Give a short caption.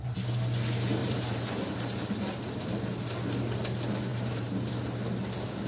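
Dishwasher washing: the wash pump's steady hum under the hiss and splash of water sprayed by the wash arm against the tub and a clear front panel. The wash water is dosed with dish soap and suds are building.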